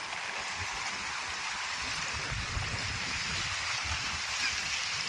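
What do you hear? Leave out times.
Wind-driven waves lapping and splashing against a rocky reservoir shore, a steady rush of water.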